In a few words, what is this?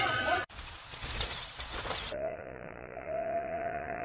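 horns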